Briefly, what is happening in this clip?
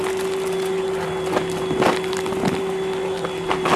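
Upright vacuum cleaner running steadily over carpet with a constant motor hum.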